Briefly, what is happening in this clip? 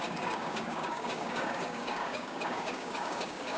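Steam traction engines working close by.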